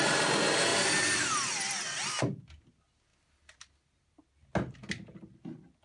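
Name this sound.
drill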